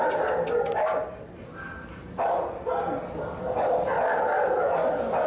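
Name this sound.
dogs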